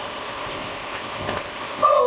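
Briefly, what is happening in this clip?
Steady rush of a rocky stream fed by Dudhsagar waterfall.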